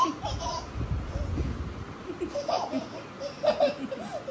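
Baby laughing and squealing in several short peals as she plays on a woman's face, with the woman laughing along. A low rumble of movement comes about a second in.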